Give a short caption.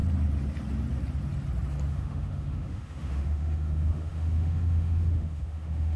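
A low engine rumble that swells and eases several times.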